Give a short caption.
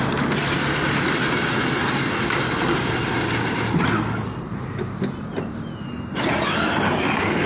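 Power Wheels Jeep Wrangler ride-on toy driving over concrete: its battery-powered electric motors and gearboxes whirring and its hard plastic wheels rolling on the pavement.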